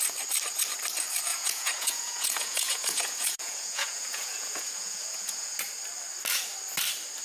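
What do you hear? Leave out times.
Sharp, irregular knocks and clicks of hand work on bamboo, coming in quick clusters with short pauses, over a steady high-pitched drone of insects.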